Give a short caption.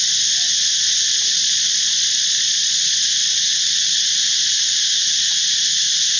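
A dense chorus of insects drones steadily and unbroken.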